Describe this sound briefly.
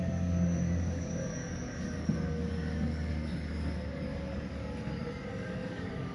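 Electric train heard from inside the car.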